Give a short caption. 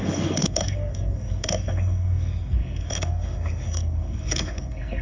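Filleting knife scraping and clicking against the fish's bones and scales as the fillet is worked free, a run of short sharp clicks and scratchy scrapes.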